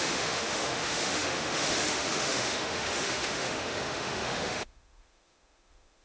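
Whirlpool bath jets churning the water, a loud steady rush that cuts off suddenly near the end, leaving only a faint low hum.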